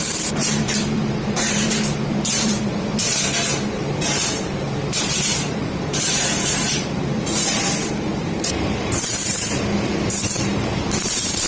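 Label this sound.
workshop tools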